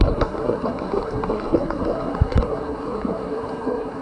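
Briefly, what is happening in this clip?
A scuba diver's regulator breathing, heard underwater through the camera.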